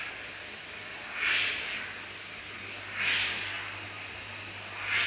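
CNC laser cutting machine cutting sheet metal: a steady hiss of the cut and its gas jet, swelling into a louder hiss about every two seconds, over a faint steady low hum.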